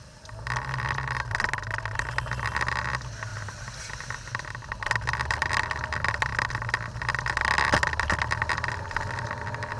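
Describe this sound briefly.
Car running in a heavy downpour, heard from inside the cabin: low engine hum and wet-road tyre noise, with a dense crackle of rain hitting the windshield and body.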